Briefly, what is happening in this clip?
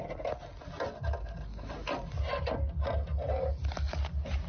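Handling noise from unboxing a street lantern: an irregular string of clicks, knocks and rubbing as parts and packaging are moved about.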